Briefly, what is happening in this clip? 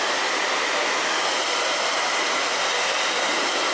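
Handheld hair dryer running steadily on its hot, high setting: a constant rush of blown air with a faint steady whine.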